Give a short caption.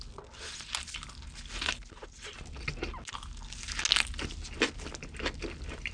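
Close-miked chewing of a mouthful of burger, with dense, irregular crunching throughout.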